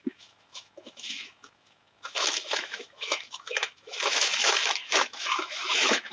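Irregular crinkling and rustling close to the microphone, busiest in the second half, with one sharp click at the very start.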